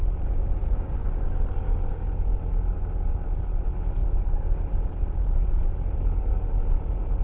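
Yamaha NMAX scooter's single-cylinder engine running steadily under load on a steep uphill climb, with a heavy, steady low rumble of wind and road noise.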